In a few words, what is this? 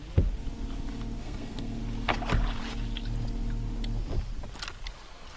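trolling motor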